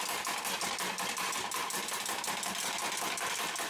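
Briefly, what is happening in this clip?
Restored 1865 L.S. Starrett hand-cranked food chopper chopping a carrot: its cast-iron mechanism and blade clatter in a rapid, steady rhythm. It starts with a few slow strikes.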